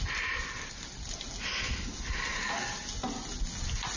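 Kebab skewers sizzling on a hot gas grill, a steady faint hiss.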